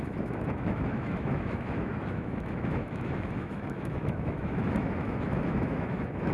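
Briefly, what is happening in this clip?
Wind blowing hard across the camera microphone, a steady rumbling noise that holds at one level without any distinct events.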